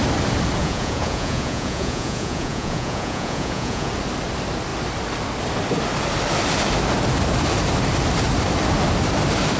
頭城鎮外澳里, Yilan County - Sound of the waves
On the coast, Sound of the waves, Very hot weather
Zoom H6+ Rode NT4
7 July 2014, ~13:00